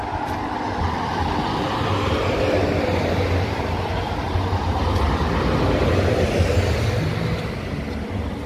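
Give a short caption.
Road traffic on a busy city street: vehicles passing close by, the noise swelling and fading.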